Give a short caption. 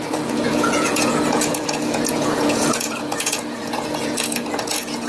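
A screwdriver picking and scraping at staples and old cane webbing in a chair back, making scattered small metallic clicks and scratches. A faint steady hum runs underneath.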